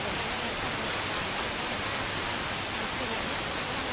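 Loud, steady hiss of recording noise with two thin, high, steady whine tones in it, over faint speech buried underneath.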